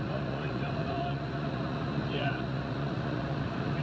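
Wind tunnel running: a steady rush of air with a constant low hum underneath.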